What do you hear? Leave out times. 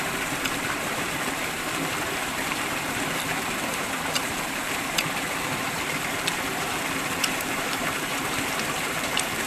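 A small stream running over rocks: a steady rush of water, with a few faint clicks scattered through it.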